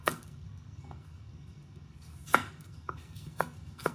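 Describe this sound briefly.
Chinese cleaver chopping leafy green stems on a wooden cutting board.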